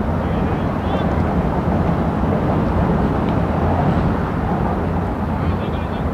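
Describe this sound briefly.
Soccer pitch ambience: a steady low rumble with faint, distant players' voices.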